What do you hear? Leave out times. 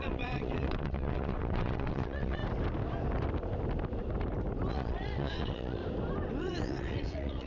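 Roller coaster ride heard from a front-row seat: heavy wind buffeting the microphone and the rush of the train.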